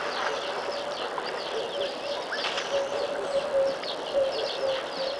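Bush ambience: many birds chirping in short, quick calls over a steady droning hum, fading out near the end.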